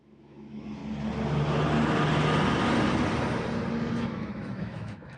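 A car passing by: its engine and tyre noise swells over about two seconds, is loudest about two and a half seconds in, then fades away.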